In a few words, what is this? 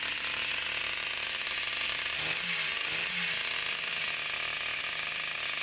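motorcycle engine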